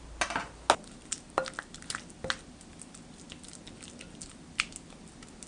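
A spoon scooping cream cheese into a glass mixing bowl, with several sharp clinks and taps against the glass, and a spatula mashing the soft cream cheese mixture.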